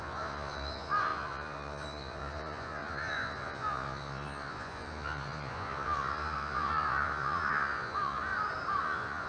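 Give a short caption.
Many wild birds calling at once: a dense, continuous chatter of short overlapping calls, with a few faint high chirps above it.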